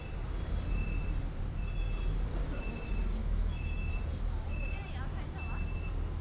Jianguo Rd., Central Dist., 台中市 - Walking through the road
Walking through the road, Traffic Sound, bus station
Taichung City, Taiwan, 6 September, 17:42